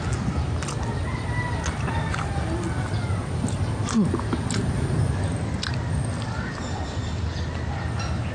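Close-miked eating sounds: chewing and lip smacks on tender braised pork ribs, with a few sharp wet clicks and a short low 'mm' about three and a half seconds in.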